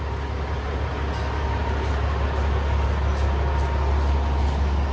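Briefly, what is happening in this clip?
Heavy diesel truck engine idling: a steady low rumble.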